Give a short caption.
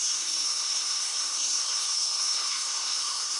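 Handheld angle grinder with a cut-off disc cutting through flat steel bar stock: a steady high whine with the rasp of the disc biting the metal, cutting out a knife blade's outline.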